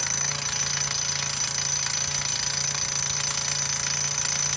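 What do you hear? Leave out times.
Messer JH-70 petrol post driver running continuously, its engine and rapid hammer blows driving a steel post into the ground.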